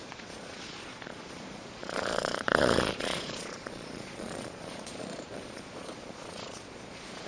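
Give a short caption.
Young gray tabby domestic shorthair kitten purring steadily while being held and petted.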